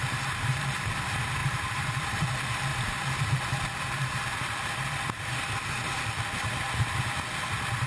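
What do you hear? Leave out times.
Kawasaki ZX-10R inline-four engine running steadily at freeway cruising speed, with wind rushing over the microphone.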